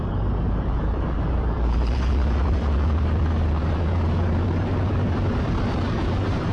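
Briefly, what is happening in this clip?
Open-wheel race car's engine running loud and close to the car-mounted microphone, a steady low drone with a rough noisy layer over it.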